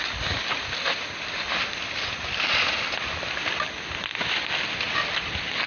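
Rustling and crackling of dry leaf litter and undergrowth being disturbed, with scattered small snaps and ticks throughout.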